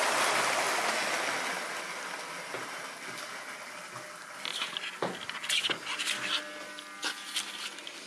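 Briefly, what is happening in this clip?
Model railway train running past on its track.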